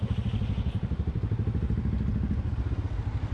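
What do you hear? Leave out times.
Motorcycle engine running steadily at low revs with an even, low pulsing beat.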